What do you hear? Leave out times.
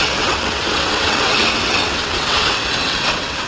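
Coal hopper cars of a long freight train rolling past, a steady rumble and rattle of steel wheels on rail.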